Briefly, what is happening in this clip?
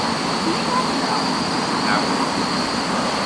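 Crickets chirring steadily at one high pitch, with a few faint knocks.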